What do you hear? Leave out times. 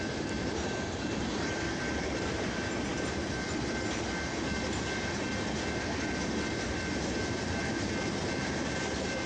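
A long BNSF freight train of tank cars rolling past at trackside: a steady rumble with rhythmic wheel clatter as the cars pass. A steady high-pitched tone sits over it.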